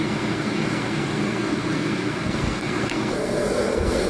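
Steady low hum of indoor room noise, like a fan or air conditioning running, with two faint ticks about three seconds in.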